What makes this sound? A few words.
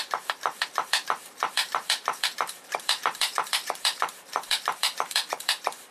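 hand pump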